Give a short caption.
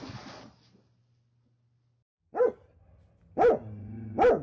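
A dog barking.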